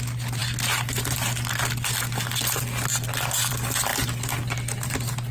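Foil Pokémon booster pack wrapper being crinkled and torn open: a dense, irregular run of crinkles and rustles over a steady low hum.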